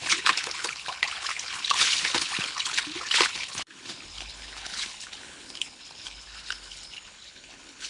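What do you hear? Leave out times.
Water splashing and sloshing.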